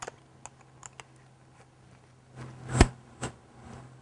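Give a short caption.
Scattered light clicks and taps of a corded power drill being handled and readied, over a faint low hum.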